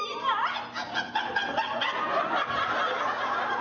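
Audience laughing and snickering, with a quick run of high, squeaky chirps right at the start.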